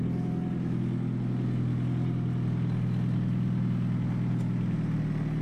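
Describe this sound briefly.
Honda K24 inline-four in a swapped Subaru BRZ, running through a custom-welded exhaust. It holds a steady note for most of the clip.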